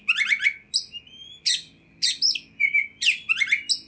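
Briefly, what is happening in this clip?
Oriental magpie-robin singing: a fast, continuous run of short whistled notes and chirps.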